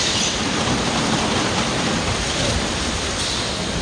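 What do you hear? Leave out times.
Ryko SoftGloss XS in-bay car wash machine washing a pickup truck: spinning cloth brushes and water spray make a steady rushing noise.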